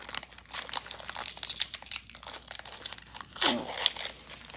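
Foil wrapper of a Pokémon Shining Fates booster pack crinkling and tearing as it is pulled open by hand, with a louder crackle about three and a half seconds in.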